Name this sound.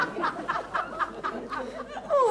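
audience laughter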